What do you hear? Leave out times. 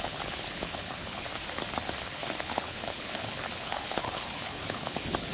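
Heavy downpour: rain falling steadily, with many sharp ticks of nearby drops striking.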